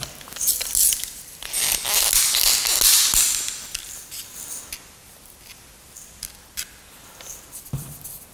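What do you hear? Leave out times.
Handling noise: a brief rustle.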